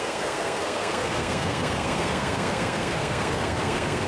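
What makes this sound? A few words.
stream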